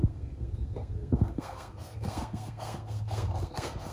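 Knife cutting into the thick rind of a pomelo. Two soft knocks, then a quick run of short scratchy strokes as the blade scores around the fruit.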